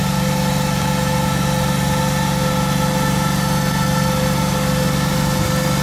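Ride-on triplex greens mower cutting a golf green, its engine running steadily at one pitch: a constant hum with a few steady higher tones above it.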